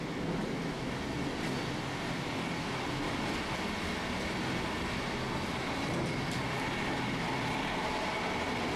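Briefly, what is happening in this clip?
Cabin noise of an n-Wagen passenger coach under way: the steady rumble and rolling of wheels on the track, with a faint steady whine.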